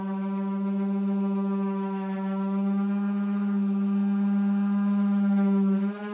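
Electric random orbital sander running steadily against the plywood of a speaker cabinet, giving a loud, even, pitched hum. The note dips and bends briefly about six seconds in, then steadies again.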